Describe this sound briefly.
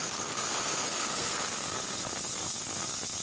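Stovetop aluminium pressure cooker's whistle blowing: a long, loud jet of steam hissing out through the weight valve with a steady whistling tone, the cooker venting at full pressure.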